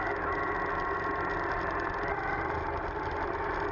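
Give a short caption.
Suzuki DL1000 V-Strom's V-twin engine running under way, its note rising and falling slightly with the throttle, over wind and road noise.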